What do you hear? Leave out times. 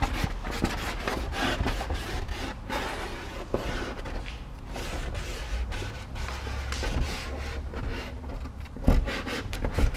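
A small piece of cardboard scraped and rubbed across paper, dragging paint over it in repeated, irregular strokes.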